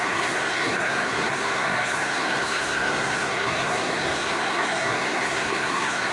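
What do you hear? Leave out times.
Freight hopper wagons rolling past on steel rails: a steady wheel-on-rail rumble with a thin, high wheel squeal that drifts slightly lower in pitch, and faint clicks of wheels passing over the rail joints.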